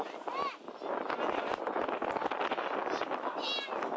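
Gulls calling overhead: one call about half a second in and a few higher calls near the end, over a steady rushing noise that starts about a second in.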